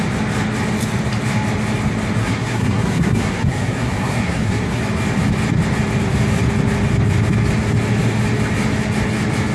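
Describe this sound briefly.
Steady low mechanical hum with a constant pitch, of the fan or air-conditioning kind.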